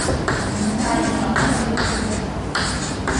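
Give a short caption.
Chalk writing on a blackboard: irregular taps and short scratching strokes as letters are written out.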